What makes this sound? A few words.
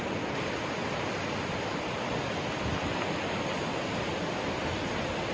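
rushing water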